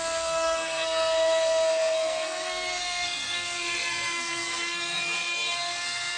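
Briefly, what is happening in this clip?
Harbor Freight handheld router running at speed with a solid carbide downcut spiral bit, rough-cutting a fiberglass airplane bulkhead along a template. It makes a steady high whine whose pitch sags slightly as the bit bites.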